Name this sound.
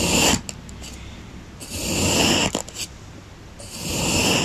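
kinetic sand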